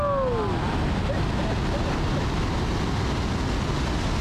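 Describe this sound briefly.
Loud, steady roar of Victoria Falls' falling water, an unbroken rush with no rhythm.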